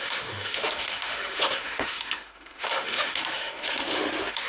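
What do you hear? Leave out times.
A rally in the Klask board game: the ball clacks off the strikers and the wooden walls while the strikers, steered by magnets under the board, scrape across the playing surface. Irregular sharp clicks over a sliding rasp.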